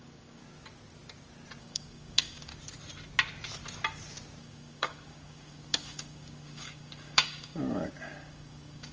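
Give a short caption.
Scattered light metallic clinks and taps as the steel parts of a cam bearing installation tool (driver bar, centering cone, bearing on its expander) are handled and fitted against the engine block, about a dozen short knocks at irregular intervals.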